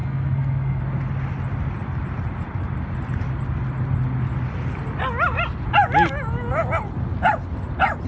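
A dog yipping and whining in a string of short, wavering high cries starting about four and a half seconds in. Underneath is a steady low engine hum.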